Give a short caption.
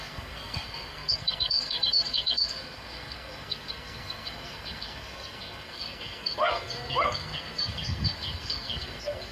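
Great tit singing: bouts of fast, high repeated notes, three runs with pauses between, with a few short, lower calls from another animal in between.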